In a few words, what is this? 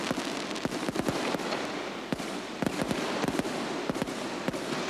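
fireworks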